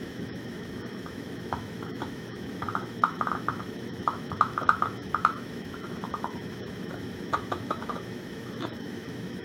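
Paper cupcake liner crinkling and tapping against the rim of a small glass jar as glitter is shaken out into it: faint scattered crackles and ticks, thickest in the middle and again in a short cluster later.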